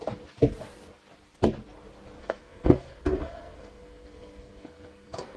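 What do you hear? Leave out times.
Kitchen work sounds.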